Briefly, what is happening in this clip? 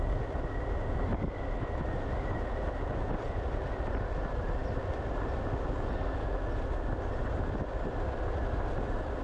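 Motorcycle riding at a steady speed: engine hum under a constant heavy rumble of wind and road noise, with no letting up.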